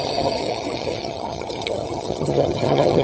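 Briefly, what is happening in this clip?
Scuba breathing heard underwater through a regulator.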